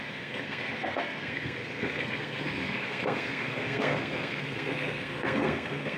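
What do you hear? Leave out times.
Onion-tomato masala frying in oil in a pan with a steady sizzle, the bhuna stage where it browns and starts to release its oil.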